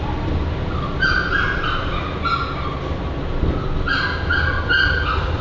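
Baby monkey crying out in short, high, stepped cries: a run about a second in, another near the middle, and a longer run around four to five seconds in. A steady low rumble runs underneath.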